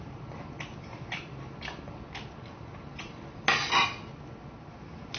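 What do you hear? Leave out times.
Close-miked chewing.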